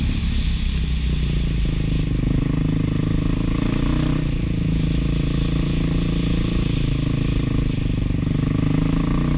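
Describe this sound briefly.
Beta 500 dual-sport motorcycle's single-cylinder four-stroke engine running through an FMF 4.1 slip-on muffler, heard from on the bike while riding. Engine speed rises and falls several times as the throttle opens and closes.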